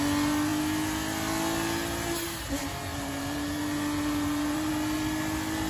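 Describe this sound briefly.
Porsche Cayman flat-six with an MRN twin-turbo kit, accelerating under load.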